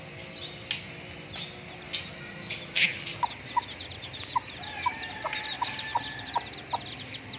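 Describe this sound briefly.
Mother hen clucking softly to her chicks, faint.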